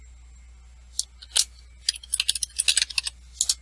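Computer keyboard keystrokes as a password is retyped at a terminal prompt: two separate taps, then a quick irregular run of taps, and a final close pair of taps near the end.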